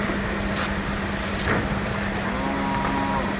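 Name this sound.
cow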